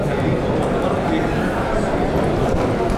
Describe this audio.
Soundscapes > Indoors
I recorded this sound while being at the Zurich Airport hall. I was in line at the gate and I was waiting for boarding. There are a lot of hidden sounds in the people chatting around me. Recorded with Tascam Portacapture X6